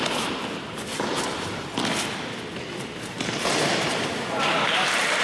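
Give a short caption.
A padel rally.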